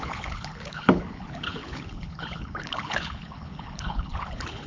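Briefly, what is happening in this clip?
Kayak paddling.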